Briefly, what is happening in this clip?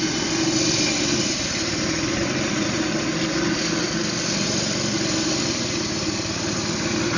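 A small engine running steadily, with a constant hum.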